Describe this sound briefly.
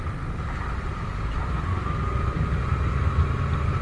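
Motorcycle engine running steadily under the rider, with a low rumble throughout.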